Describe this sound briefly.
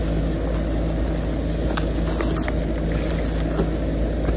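Mahindra Scorpio N's 2.2-litre diesel engine running at a steady low speed as the SUV crawls along an overgrown forest track.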